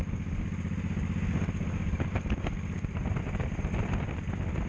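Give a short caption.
Cruiser motorcycle engine running steadily under way, heard from the rider's seat.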